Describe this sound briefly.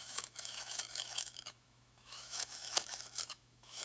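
A kitchen knife slicing down through a packed slab of crunchy sand, each stroke a crisp crunch.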